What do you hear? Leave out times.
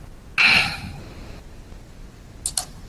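Mostly near silence.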